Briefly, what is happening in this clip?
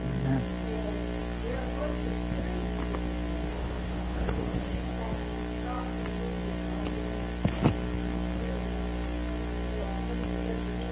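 Steady electrical mains hum on the recording, with a few faint scattered sounds.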